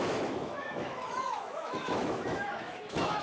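Wrestlers' bodies slamming onto a wrestling ring's canvas mat: a heavy thud at the start, another about two and a half seconds in and one just before the end. People are shouting between the impacts.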